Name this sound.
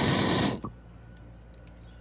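gas torch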